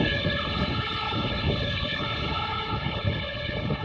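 Train rolling along the track with a steady, many-toned high whine and irregular clicks of wheels over the rails.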